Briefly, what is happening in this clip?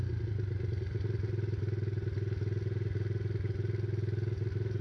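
Honda XR70 single-cylinder four-stroke engine, fitted with an 88cc big bore kit, idling steadily and blipped briefly a few times.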